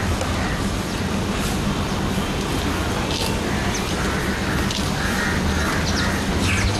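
Outdoor background noise: a low steady hum with scattered short bird calls and a few dull thumps near the end.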